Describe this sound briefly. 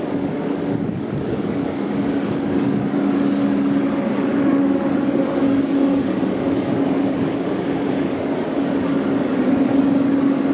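Regional-Express train of double-deck coaches hauled by a DB class 146 (Bombardier TRAXX) electric locomotive rolling slowly past, with wheels rumbling on the rails and a steady hum and whine of several held tones.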